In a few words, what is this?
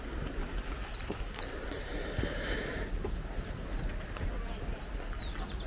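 songbird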